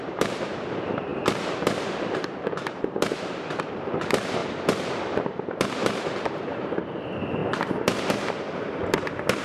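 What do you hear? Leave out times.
Aerial fireworks going off one after another.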